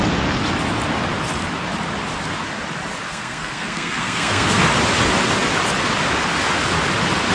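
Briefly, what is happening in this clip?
Wind buffeting the microphone over waves washing onto a pebble beach.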